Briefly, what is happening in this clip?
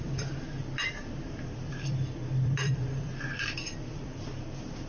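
Knife cutting set jelly into small cubes on a ceramic plate.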